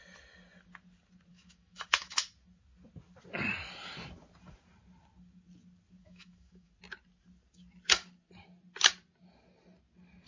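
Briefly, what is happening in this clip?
Bolt of a CZ 452 bolt-action .22 rifle being worked over and over, a string of sharp metallic clicks and clacks in small clusters as it chambers and ejects .22 LR snap caps from a five-round magazine; it feeds them without a stoppage. A faint steady hum runs underneath.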